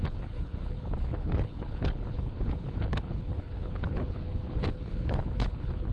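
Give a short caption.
Heavy wind buffeting the microphone of a rear-facing Cycliq camera on a moving bicycle, a constant low rumble.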